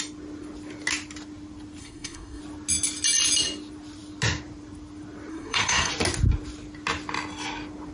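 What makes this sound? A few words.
brass parts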